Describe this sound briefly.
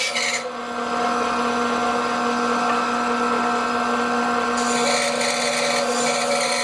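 Bandsaw running with a steady motor hum.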